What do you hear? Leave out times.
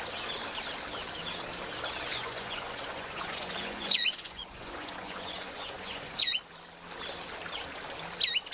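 Two male masked weavers (Ploceus velatus) chattering.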